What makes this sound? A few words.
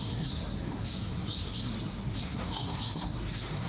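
bird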